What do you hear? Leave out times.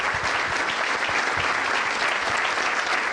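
A large audience applauding steadily, a dense even clapping that starts right away and holds throughout, in answer to a call for a big round of applause for the guest speaker.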